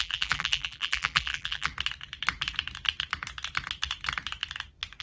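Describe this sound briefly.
Typing on a Tofu60 2.0 mechanical keyboard with Akko V3 Cream Pro switches, ABS keycaps and a carbon fibre plate, with no foam inside: a fast, loud clatter of keystrokes.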